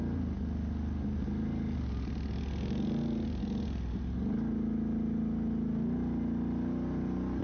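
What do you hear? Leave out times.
ATV engine running under throttle, the V-twin of a Can-Am Outlander XMR 1000 with a Big Gun aftermarket exhaust.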